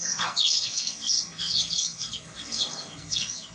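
Small birds chirping busily, many short, high chirps overlapping one another without a break.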